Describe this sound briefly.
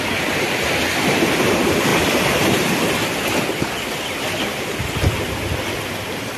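Sea surf washing against a rocky shore, with wind on the microphone.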